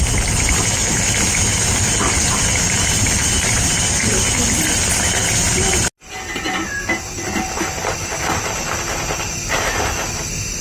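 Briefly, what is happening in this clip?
Fritters sizzling as they deep-fry in oil in a clay pot, with crickets chirping steadily.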